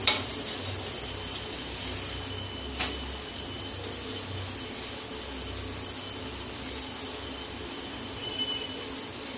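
Dosa batter sizzling steadily on a hot flat pan, with a few sharp taps of a steel spatula against the pan.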